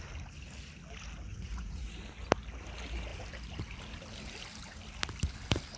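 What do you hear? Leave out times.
Small, gentle waves lapping onto a sandy riverbank, a steady wash of water with a low rumble at times.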